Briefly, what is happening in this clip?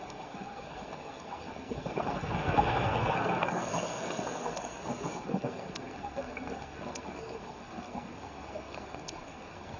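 Scuba breathing through a regulator heard underwater.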